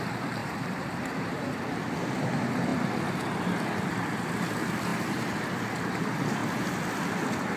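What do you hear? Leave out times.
Steady waterfront ambience: a constant rush of wind and small waves lapping on choppy water.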